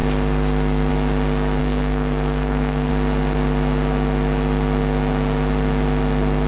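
Steady electrical mains hum: a low, constant buzz with several overtones, unchanging throughout.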